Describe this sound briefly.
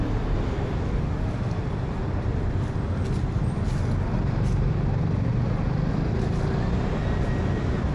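City street traffic.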